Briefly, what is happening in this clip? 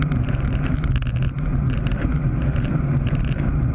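Steady wind rush buffeting the camera's microphone as a road bicycle rides fast in a racing group, with rumble from the tyres on the asphalt and a few short knocks.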